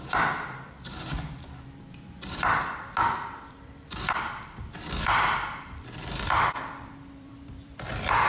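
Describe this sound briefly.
Chef's knife slicing an onion on a wooden cutting board.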